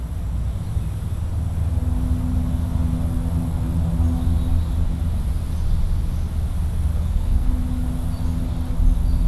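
Forest ambience: a steady high insect chirring over a low rumble, with a low droning tone that fades in and out.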